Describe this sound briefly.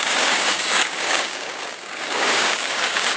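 Plastic tarp crinkling and rustling in irregular swells as it is pulled out and handled.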